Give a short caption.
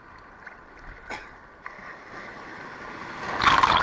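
Ocean surf at a camera held at the waterline: water sloshing and splashing around it, with a few small knocks.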